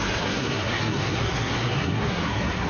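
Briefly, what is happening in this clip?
Engines running steadily with a low rumble, under crowd chatter.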